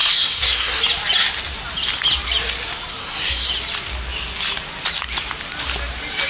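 Small birds chirping in many short rising and falling calls, over low rumbles of handling noise on the moving phone's microphone at irregular intervals, with one sharp click about four and a half seconds in.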